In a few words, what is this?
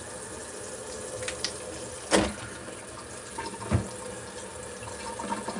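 water tap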